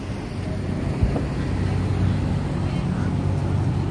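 Steady low drone of idling vehicle engines under outdoor noise, with one soft thump a little over a second in.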